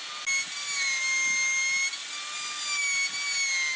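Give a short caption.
Electric router running at high speed with a high whine, its pitch dipping and recovering as the bit cuts a bowtie-inlay recess into a wooden tabletop.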